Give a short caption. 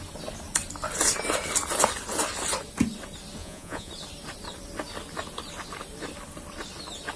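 Close-up eating sounds: wet chewing and lip-smacking, with irregular mouth clicks, from a person eating rice and curry by hand.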